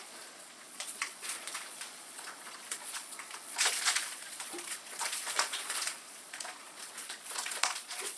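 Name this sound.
calligraphy brush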